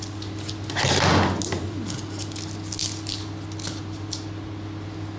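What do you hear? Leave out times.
Trading cards and foil packs being handled on a table.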